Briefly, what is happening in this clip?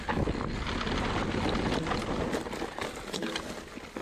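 Mountain bike ridden along a rough dirt trail: tyres on dirt and stones with the frame and chain rattling over bumps and wind on the microphone.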